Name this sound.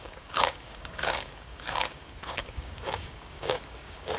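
chewing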